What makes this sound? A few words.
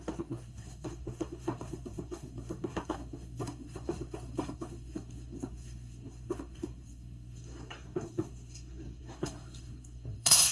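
small parts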